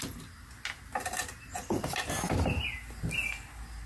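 Hand nut driver unscrewing a 10 mm nut from a mirror mounting stud inside a car door: light metal clicks and taps, with a louder knock about halfway through as the nut comes free. Birds chirp several times in the background.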